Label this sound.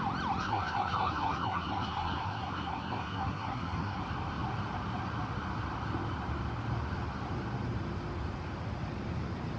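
siren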